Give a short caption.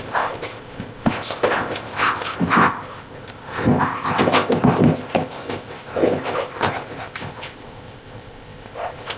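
Two dogs playing.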